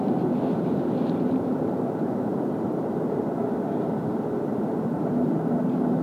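Steady low background rumble of distant engine noise, with a faint droning hum that comes back about five seconds in.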